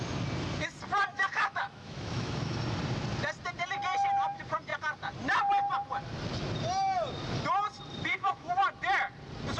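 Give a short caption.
A man speaking loudly through a handheld megaphone, his voice harsh and distorted, in long phrases broken by short pauses, with street traffic in the background.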